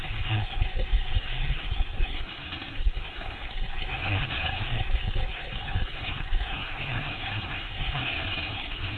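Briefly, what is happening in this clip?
Downhill mountain bike running fast down a loose gravel trail, heard from a helmet camera: wind buffets the microphone with a low rumble that swells and fades, while the tyres and frame give off a run of small rattles and ticks.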